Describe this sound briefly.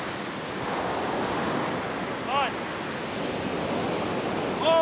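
Ocean surf breaking on a sandy beach, its hiss swelling and ebbing as each wave comes in, with wind buffeting the microphone.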